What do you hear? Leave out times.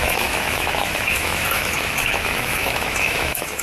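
Light rain pattering on an umbrella held overhead, a dense patter of small ticks over a steady hiss of rain on wet pavement.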